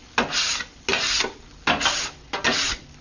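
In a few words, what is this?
griddle scraper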